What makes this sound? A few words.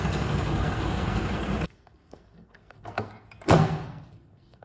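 washing machine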